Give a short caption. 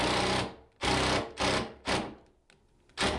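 Cordless drill driving a screw through the cabinet side into the wall.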